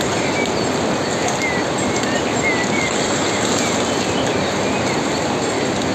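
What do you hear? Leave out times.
Sheep browsing on shrub leaves over a steady hiss, with scattered small clicks of leaves being torn and hooves on rock.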